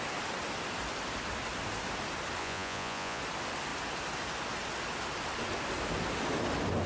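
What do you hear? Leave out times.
Steady rain falling.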